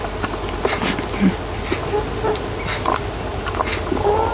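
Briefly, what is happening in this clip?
Young rough collie puppies, about 18 days old, whining.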